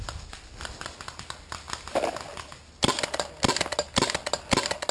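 Paintball marker firing four sharp shots about half a second apart, starting about three seconds in.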